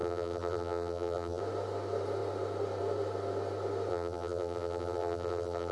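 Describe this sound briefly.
Steady low electrical hum with a faint even hiss over it, unchanging throughout, with no clicks or other events.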